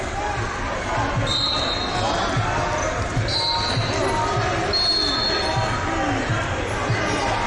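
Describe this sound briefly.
Large gym hall of a wrestling tournament: repeated dull thuds of bodies and feet on wrestling mats, under indistinct shouting voices echoing around the hall.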